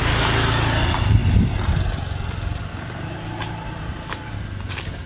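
A motor vehicle passing close by: its engine and road noise swell to a peak about one and a half seconds in, then fade away.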